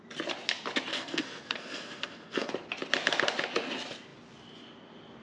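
Paper flour bag crinkling and rustling as a measuring spoon is dipped into it, in two bursts of rapid crackly rustle that stop about four seconds in.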